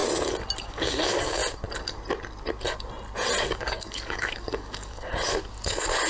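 Noodles being slurped up from a bowl of broth in several loud sucking slurps. Wet chewing and mouth clicks fall between the slurps.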